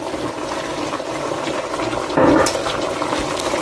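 Pot of chicken curry simmering on the stove, a steady bubbling, with one brief knock about two and a half seconds in.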